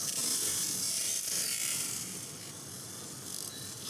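Raccoons clambering on a tree trunk, their claws scratching and rustling in short bursts that fade after the first two seconds.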